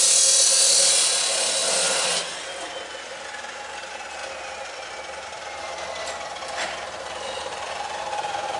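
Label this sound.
chop saw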